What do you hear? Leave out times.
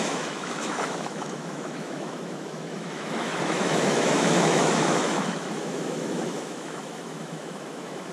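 Small waves lapping and washing up over a sandy beach at the water's edge.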